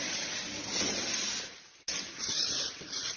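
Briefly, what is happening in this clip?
Small remote-control toy car's electric motor and gears whirring and clattering as it drives across a hardwood floor. It runs in spurts.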